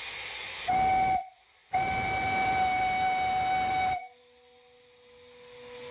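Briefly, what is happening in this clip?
Steam hissing steadily.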